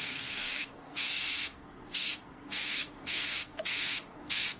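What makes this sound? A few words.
airbrush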